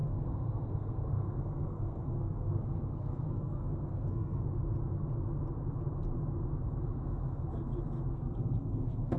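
Steady road and engine rumble of a car driving on a highway, heard inside the cabin. A single sharp click about nine seconds in.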